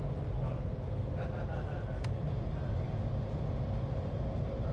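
Cabin noise of the Shanghai Maglev (Transrapid) train accelerating past about 160 km/h: a steady low rumble with a humming tone that rises slightly in pitch.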